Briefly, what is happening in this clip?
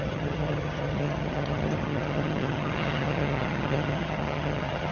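Running noise heard from inside a Keikyu 1500 series steel-bodied commuter car with field-chopper control: a steady rumble of wheels on rail, with a faint steady whine.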